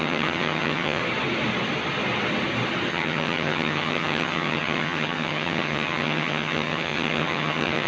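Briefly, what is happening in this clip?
Steady factory-floor background noise: an even mechanical rumble and hiss with no distinct knocks or clicks.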